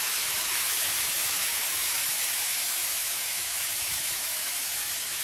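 Water poured in a steady stream into a hot iron wok of oil and fried chili sauce, hissing and sizzling steadily as it hits the hot fat and boils off.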